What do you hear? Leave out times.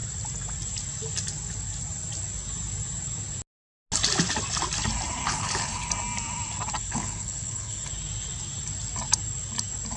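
Water trickling, under a steady high-pitched whine and a low rumble, with a few faint clicks.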